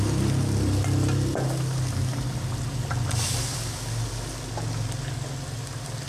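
Raw squid and shrimp scraped with a slotted metal spatula from a stainless steel bowl into a wok of simmering chili sauce: the sauce sizzles steadily, with a sharp clink of the spatula on the bowl about one and a half seconds in and two louder surges of sizzling later on as more seafood drops in.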